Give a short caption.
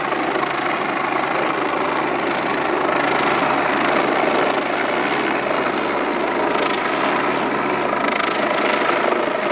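Air ambulance helicopter flying in toward the listener, its engine and rotor noise steady in pitch and growing louder as it approaches.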